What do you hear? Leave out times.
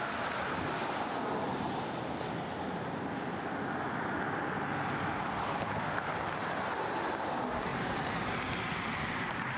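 Steady, loud rushing noise of a vehicle under way, with no distinct engine note.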